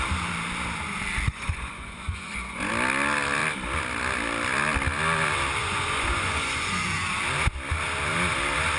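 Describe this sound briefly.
Motocross dirt bike engine revving up and down as it is ridden hard around a dirt track, the pitch climbing through the gears and falling again, with the throttle shut off briefly a few times for corners and jumps.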